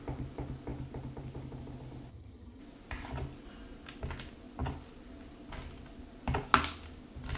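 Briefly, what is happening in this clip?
Plastic handling sounds: a few sharp clicks and snips.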